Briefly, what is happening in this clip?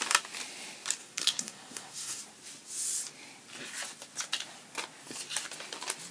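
Folded paper pieces rustling and crinkling as they are handled, fitted together and pressed flat on a table, with many irregular small clicks and taps.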